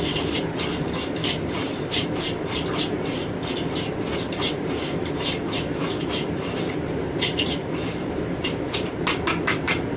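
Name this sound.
scraping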